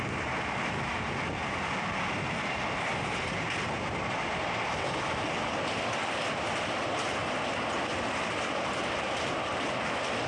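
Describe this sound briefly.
Passenger train running at speed, heard from inside a coach: a loud, steady noise of wheels on rail.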